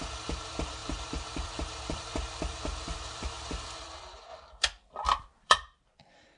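Niche Zero conical-burr coffee grinder running through a small dose of beans while its silicone bellows is pumped: a steady low hum with a regular ticking about five times a second. It winds down about four seconds in and is followed by several sharp knocks as the metal dosing cup is handled.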